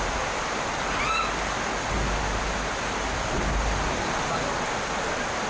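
River water rushing steadily over rocks in shallow rapids. A low rumble swells between about one and a half and three and a half seconds in, and a brief high-pitched sound rises about a second in.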